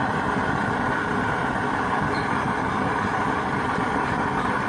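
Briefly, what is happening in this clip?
Waste-oil drip stove running: the steady whirr of its blower fan mixed with the rush of the oil-fed burner flame.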